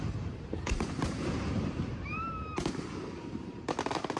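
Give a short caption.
Aerial fireworks.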